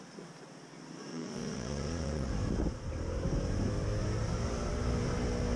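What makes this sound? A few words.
scooter engine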